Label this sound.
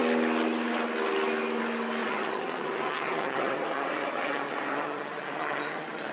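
engine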